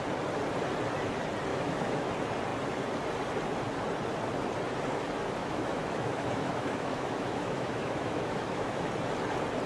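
Flowing river water rushing steadily.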